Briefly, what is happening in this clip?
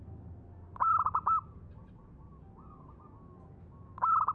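Zebra dove (perkutut) calling.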